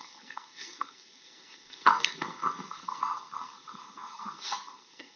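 A young dog whimpering in a wavering whine for about three seconds, starting right after a sharp knock about one and a half seconds in.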